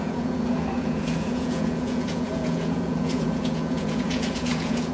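Seasoning being shaken from a plastic spice shaker over meat in a plastic-lined crock pot: faint, irregular ticks and rustles from about a second in, over a steady low hum.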